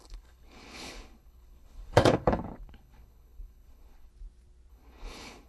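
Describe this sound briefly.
Hands working a short piece of hookup wire for a guitar's ground wire.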